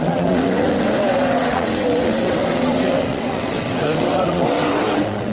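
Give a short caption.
Mitsubishi Lancer Evolution rally car's turbocharged four-cylinder engine revving hard on a loose dirt stage, its pitch repeatedly climbing and dropping as the driver accelerates, lifts and shifts.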